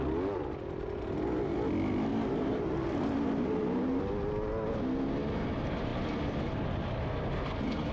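Enduro dirt bike engine heard close up from the rider's own machine, revving up and down as the throttle is worked, its pitch rising and falling every second or so. The revs dip briefly about half a second in.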